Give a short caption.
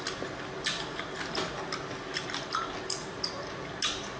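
Eating sounds: scattered sharp clicks and smacks of raw seafood being handled over a plate and chewed.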